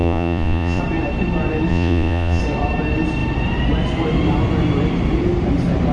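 Long Island Rail Road electric train moving along the platform: a low rumble under a high, two-note motor whine that holds steady, then climbs in pitch about three and a half seconds in as the train gathers speed.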